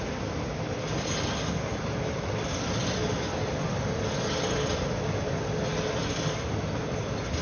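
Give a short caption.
Hardboard production line machinery running: a steady mechanical hum from the rollers and drives.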